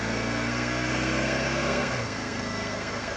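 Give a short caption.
BMW F650 GS motorcycle engine accelerating.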